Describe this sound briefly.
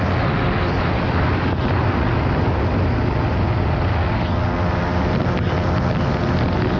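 Light aircraft's engine and propeller droning steadily in cruise, heard on board over a haze of rushing air. The engine note shifts slightly a few times.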